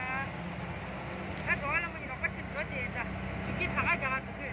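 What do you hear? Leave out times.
Low steady hum of a moving vehicle heard from inside a canopied rickshaw, with women's voices over it.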